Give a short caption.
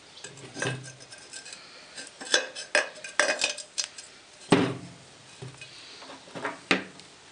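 Metal parts of an opened refrigerator compressor clinking, clanking and scraping as they are worked loose and pulled out of the steel shell, with irregular sharp knocks throughout.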